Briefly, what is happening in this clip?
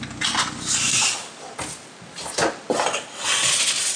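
Soft paper rustling and handling noises as the pages of a printed user guide are leafed through and hands reach into a cardboard box of polystyrene packing.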